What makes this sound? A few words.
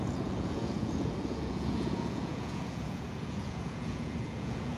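ambient noise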